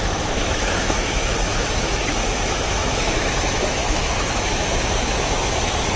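Steady outdoor background noise: a low rumble under a faint even hiss, with no distinct events.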